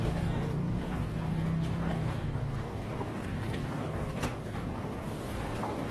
新港漁港, Chenggong Township - The quayside
The quayside, Very hot weather
Zoom H2n MS+ XY
Chenggong Township, Taitung County, Taiwan, 6 September